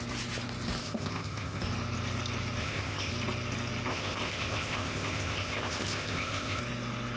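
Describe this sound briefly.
Steady low hum from a running machine such as a pump or fan, with scattered faint clicks.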